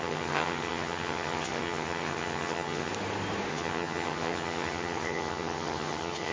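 Pair of ALCO diesel locomotives rolling across a steel trestle, their engines a low steady drone under an even rushing noise. A sharp click comes about half a second in, and a few short faint high tones near the end.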